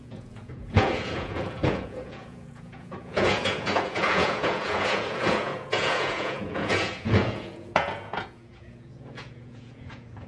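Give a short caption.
Metal pans and dishes clattering and knocking together as they are shuffled and handled.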